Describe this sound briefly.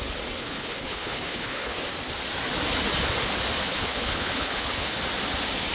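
Waterfall pouring down a rock face.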